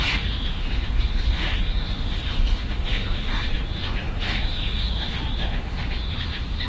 Sitting on the lake, Birdsong, White egrets, Hot weather
Sony PCM D50+ Soundman OKM II